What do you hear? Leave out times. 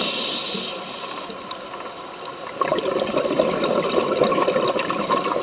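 Scuba diver breathing through a regulator underwater: short hissing inhalations alternate with longer bubbling exhalations, about five breaths in slow, even rhythm.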